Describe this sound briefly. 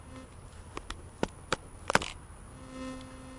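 Arrma Talion 6S RC truck's brushless motor whining, rising and falling with the throttle as it drives through high grass, over a steady low buzzing hum.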